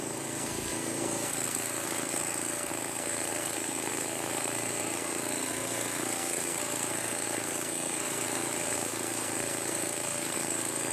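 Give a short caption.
Tecumseh engine of a Craftsman 522 two-stage snowblower running steadily off choke after a carburetor clean.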